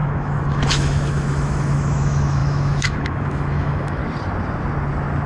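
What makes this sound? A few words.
machine hum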